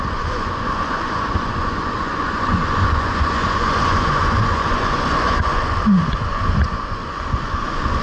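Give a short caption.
Steady rush of whitewater in a river rapid, with low uneven rumbling of water and wind on the microphone.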